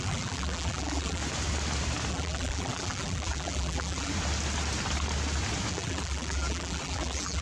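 Steady rain pattering on leaves and a shelter, with scattered sharper drips. A low hum comes and goes underneath.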